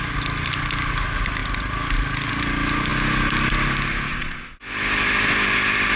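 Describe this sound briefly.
KTM enduro motorcycle engine under way, its pitch rising and falling as the rider opens and closes the throttle, over a steady rushing noise.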